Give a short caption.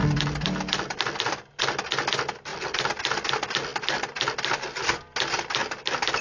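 Manual typewriter keys striking in quick irregular runs with short pauses, as text is typed out.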